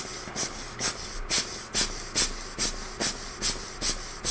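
Quick scratchy scrubbing strokes, about four a second, on a freshly reballed IC chip as it is cleaned off.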